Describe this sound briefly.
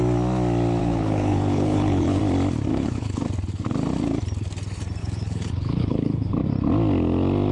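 Enduro dirt bike engine running under load, its revs rising and falling with the throttle.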